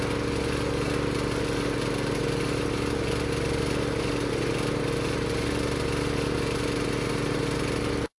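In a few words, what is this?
air compressor engine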